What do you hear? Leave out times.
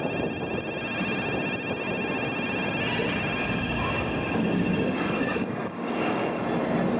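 A level crossing warning alarm sounding in steady high tones, a poor-sounding single alarm at a crossing whose road lights are faulting.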